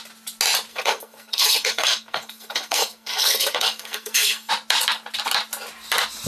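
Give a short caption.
Bandsaw running and cutting wood.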